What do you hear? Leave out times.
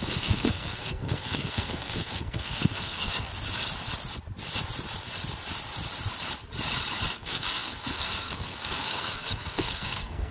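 Wood lathe turning a large wooden cylinder while a gouge cuts it.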